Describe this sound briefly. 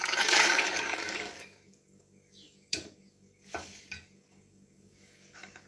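Chickpeas poured into a stainless steel pot.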